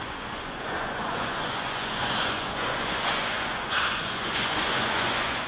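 Hockey skates scraping and carving on rink ice: a steady hiss with several louder scrapes, about two, four and four and a half seconds in.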